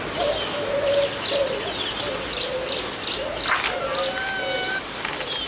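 Garden birdsong: a pigeon cooing over and over with small birds chirping, faint. A single sharp click comes a little past three and a half seconds in.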